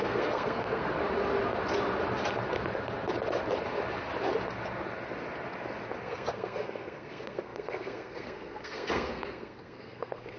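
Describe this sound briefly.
Footsteps and handling noise from a handheld camera as its carrier walks, with scattered clicks and knocks.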